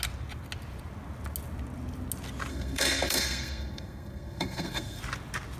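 Small metal clicks and rattles of a piston ring compressor being tightened around a piston with its key, with two louder sharp clicks about three seconds in.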